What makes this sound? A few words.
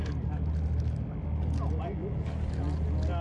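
fishing reel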